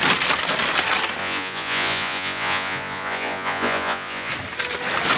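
Fresh banana leaves rustling and crackling as armfuls of them are handled and pushed into a goat feeder, a continuous papery crackle dotted with small snaps.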